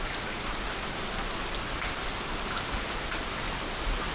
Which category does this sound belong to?
Sound effects > Natural elements and explosions